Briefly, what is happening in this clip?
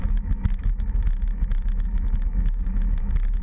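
Steady, loud rumble of wind buffeting the microphone, mixed with the rattle and tyre noise of a mountain bike rolling over a dirt track.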